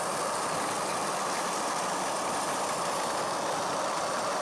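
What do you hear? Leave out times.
Steel ball-bearing wheels of a handmade four-bearing cart rolling fast down an asphalt road, heard from on board: a loud, steady rolling roar without a break.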